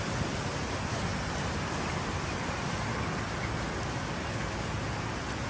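Steady outdoor background noise, an even hiss and low rumble with no distinct sounds standing out.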